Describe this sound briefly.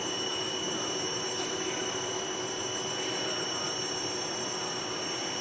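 PET monofilament extrusion line running: a steady machine noise of motors and rollers.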